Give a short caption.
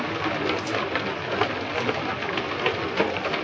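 Heavy rain falling on the sea: a steady hiss of drops with many small splashes scattered through it.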